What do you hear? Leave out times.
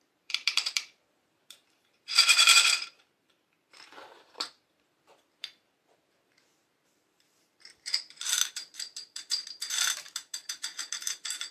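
Small plastic beads rattling in a clear plastic cup in a few short shakes.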